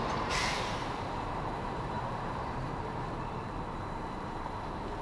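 Street traffic and engine noise heard from inside a car stopped at a crosswalk, a steady hum and rush of passing vehicles, with a brief hiss about half a second in.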